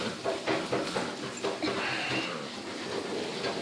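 A blue pocket American Bully puppy playing tug-of-war: scattered scuffs, clicks and rustles as it pulls and shakes a cloth toy and scrabbles on a tiled floor, with a brief faint higher sound about two seconds in.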